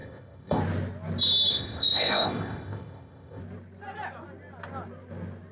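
Two short blasts of a referee's whistle, under a man's voice.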